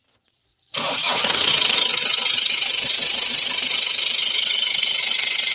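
Newly refitted starter motor cranking a Mahindra Bolero's diesel engine. It starts suddenly about a second in, runs steadily for about five seconds, then dies away at the end.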